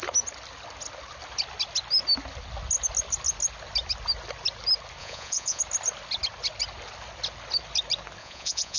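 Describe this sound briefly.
Van Hasselt's sunbird (kolibri ninja) singing: rapid runs of high, thin chirps and short trills with brief pauses between phrases, over a steady background hiss.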